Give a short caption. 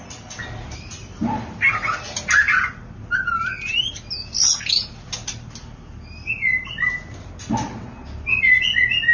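White-rumped shamas (murai batu) giving rapid, varied courtship and mating calls: quick whistles, chatters and harsh squawks.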